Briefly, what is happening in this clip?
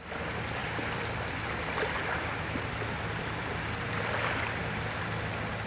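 Small sea waves lapping and washing in the shallows.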